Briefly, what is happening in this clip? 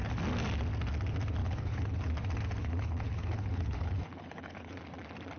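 Supercharged dragster engine running at high revs during a burnout, very loud.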